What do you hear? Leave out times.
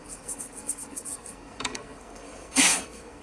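A toothbrush scrubbing a small eMMC chip, with light scratching and clicks as tools are handled on the bench.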